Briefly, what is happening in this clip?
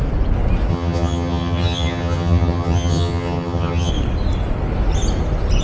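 Scattered short bird chirps over a steady low background rumble.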